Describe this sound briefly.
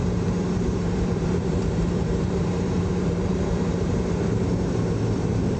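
Inside the cabin of a Boeing 717 slowing after landing.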